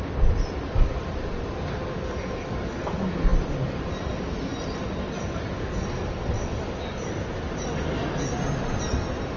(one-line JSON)
{"title": "Ankunft und Aussteigen in Basel", "date": "2011-07-09 18:20:00", "description": "Basel Bahnhof, Ausstieg und Weiterfahrt im Tram", "latitude": "47.55", "longitude": "7.59", "altitude": "258", "timezone": "Europe/Zurich"}